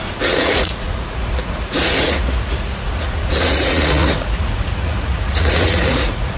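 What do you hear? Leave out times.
A person slurping buckwheat noodles (memil guksu) off chopsticks: a string of about six loud, airy slurps.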